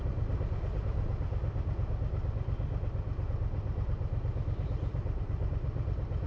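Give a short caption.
Steady low rumble of wind and road noise on the microphone of a bicycle being ridden along city streets, without a break and without any clear single event.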